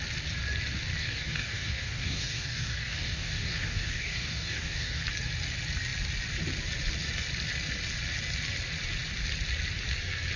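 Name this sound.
wind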